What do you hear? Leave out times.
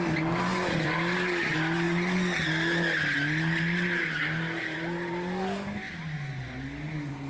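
A car doing donuts: its engine revs rise and fall over and over while the tyres squeal on and off.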